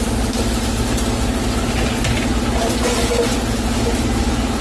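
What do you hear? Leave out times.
A steady low hum runs throughout, like a kitchen fan or appliance motor. A few light clicks and taps sound over it as the spatula lifts shrimp from the frying pan onto paper plates.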